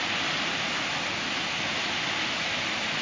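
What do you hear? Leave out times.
Steady hiss of rain falling during a night thunderstorm, even and unbroken, with no thunder.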